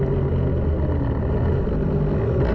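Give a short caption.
Snowmobile engine running steadily at speed.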